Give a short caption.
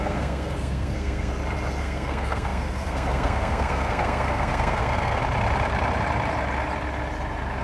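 Mini excavator's engine running steadily as it digs out a tree stump.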